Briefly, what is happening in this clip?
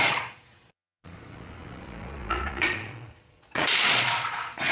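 Homemade foot-pedal pneumatic can crusher cycling.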